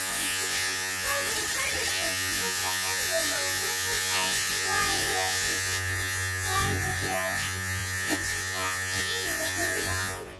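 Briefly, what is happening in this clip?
Sink tap running steadily.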